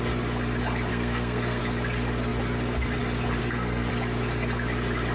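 Aquarium filtration running: a steady trickle of moving water over a low hum, with one soft knock about two and a half seconds in.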